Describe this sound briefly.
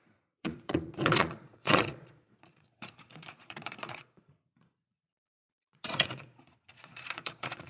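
Freezer frost and ice crunching and crackling as it is pressed and broken up by hand in a glass bowl. It comes in four bouts of dense crackling with short pauses between.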